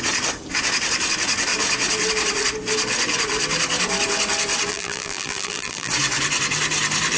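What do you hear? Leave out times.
Hand saw cutting through a wooden board with rapid back-and-forth strokes.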